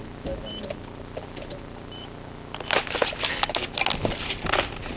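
Fairly quiet at first, then from about halfway a cluster of sharp knocks and clicks with rustling: a handheld camera being handled and moved.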